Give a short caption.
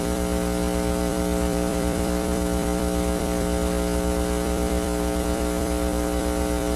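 Steady electrical hum of several fixed tones over a faint hiss, unchanging throughout, with no other sound: the background noise of a silent film's transfer.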